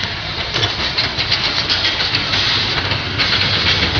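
Steady outdoor background noise: a low rumble with many faint crackles and ticks scattered through it, and no animal calls.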